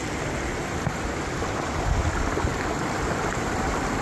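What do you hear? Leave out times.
Mountain stream flowing over rocks.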